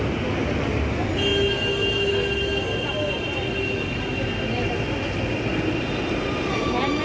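Busy street-market ambience: a steady rumble of traffic and scattered voices, with a long, steady, high-pitched squeal that starts about one and a half seconds in and holds to the end.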